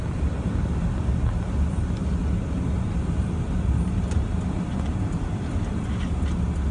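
Steady low rumble of a car heard from inside its cabin.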